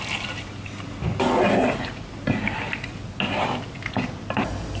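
Pasta water poured from a saucepan into a frying pan of rigatoni and sauce, a soft splashing. Then a wooden spoon stirs the pasta through the sauce, with a few sharp knocks against the pan.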